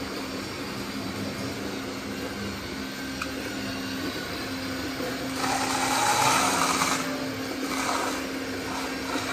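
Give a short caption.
Steady whine of the small electric motors of radio-controlled model trucks and construction machines running.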